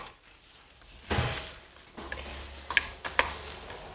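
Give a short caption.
Gloved hands working wet, lightener-coated hair in a salon shampoo basin, making soft wet squishing and rubbing sounds with a few small clicks. The lightener is being emulsified with water on the hair.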